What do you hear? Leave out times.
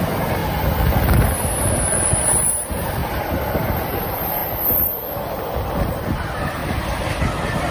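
Freight train of car-carrier wagons rolling past at close range: steady noise of steel wheels running on the rails.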